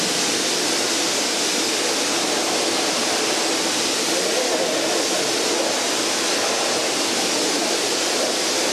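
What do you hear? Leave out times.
Self-serve dog wash station's hose running steadily, a loud even rush as it is worked over a wet dog in the stainless tub.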